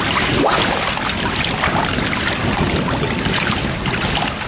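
A spinning rod cast: one quick rising swish about half a second in, then small waves lapping at the stony shore with light wind on the microphone, and a single sharp click about three and a half seconds in.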